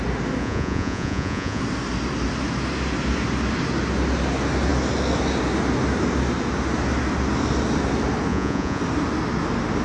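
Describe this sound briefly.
Steady outdoor noise, a low rumble under a hiss, with no distinct events.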